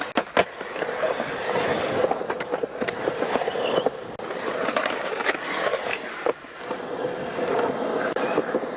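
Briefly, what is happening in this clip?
Skateboard wheels rolling on a concrete skatepark surface, broken by sharp clacks of the board striking the concrete.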